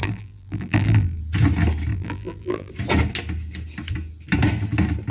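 Hard plastic knocks and clicks from a top-loading washing machine's agitator as its parts are handled and fitted back together, with the loudest knock nearly four and a half seconds in. A steady low hum runs underneath.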